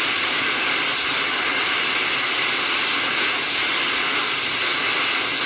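Hand-held gas torch burning with a steady, even hiss, its flame heating a bolt to cook off old Loctite threadlocker.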